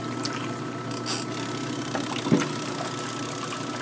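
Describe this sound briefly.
Spin-dryer tub of a Sharp Supertwin twin-tub washing machine spinning with a steady motor hum and no clattering, the sign that the clothes inside are spread evenly and balanced.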